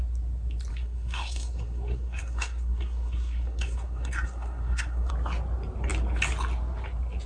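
Close-up mouth sounds of a person eating: chewing with irregular wet smacks and occasional crunches. A steady low hum runs underneath.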